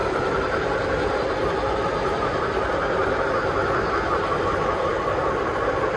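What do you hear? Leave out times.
Three-rail model trains running on a layout: a steady rumble of wheels and motors on the track.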